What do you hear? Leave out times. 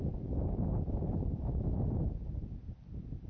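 Wind buffeting the microphone: a loud, uneven low rumble that swells and drops.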